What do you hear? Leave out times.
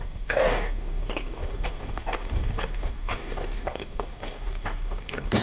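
Chewing and biting of Filipino-style sweet spaghetti with sliced hot dog sausages and cheese: many small wet clicks and crunches from the mouth, with a metal fork twirling pasta on the plate.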